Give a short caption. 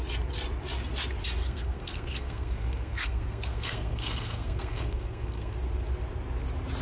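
A run of short, irregular scrapes as an oiled cloth is wiped back and forth over the hot metal grate of a charcoal grill, over a steady low rumble.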